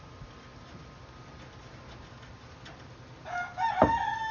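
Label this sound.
rooster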